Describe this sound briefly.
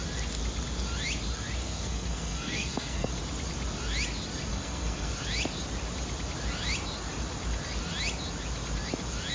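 Outdoor insect ambience.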